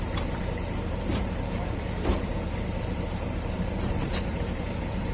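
Steady low hum of an idling engine, with a few sharp knocks as watermelons are set down and stacked on a truck bed; the loudest knock comes a little over two seconds in.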